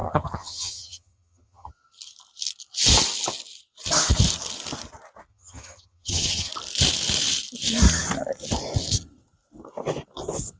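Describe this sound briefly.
Cardboard box and foam packaging being handled during an unboxing: irregular rustles, scrapes and crunches as panels and packed pieces are lifted and set down, with a few dull knocks.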